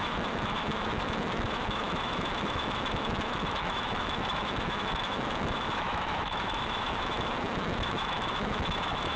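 Steady, loud running noise of a moving car heard from inside the cabin: engine and road rumble, with a thin, high, steady whine on top.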